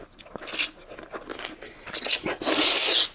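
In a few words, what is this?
eating noodles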